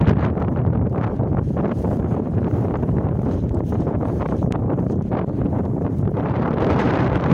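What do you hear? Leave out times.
Wind buffeting the microphone, a steady noise throughout, with crackling rustles of dry, rough grass being pushed through.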